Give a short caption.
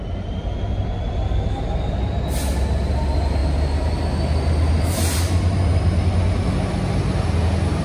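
DRS Class 66 diesel locomotive with an EMD two-stroke engine running as it approaches and passes close at the head of an intermodal container freight train.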